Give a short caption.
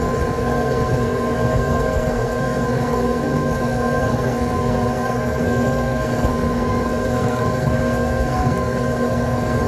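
Electric bowl-lift stand mixer running at a steady speed, its motor humming evenly while the flat paddle beats thick choux paste in a stainless steel bowl to work in an added egg.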